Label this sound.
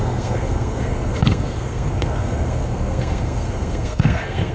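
soccer ball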